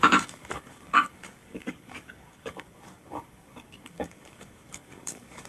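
Slime being squeezed and kneaded in the hands, giving irregular wet squelches and small clicking pops, the loudest in the first second and a half.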